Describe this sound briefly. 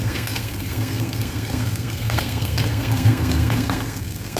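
Chapila fish frying in hot oil in a kadai: steady sizzling and crackling spatter, with a flat metal spatula scraping and turning the fish in the pan.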